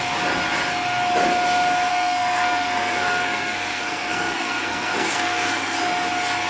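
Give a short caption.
Vacuum cleaner running steadily with a constant high whine while the dusty stairs are vacuumed, with occasional light knocks.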